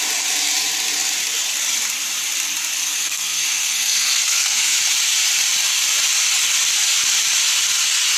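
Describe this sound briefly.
N-gauge model electric trains running on plastic track.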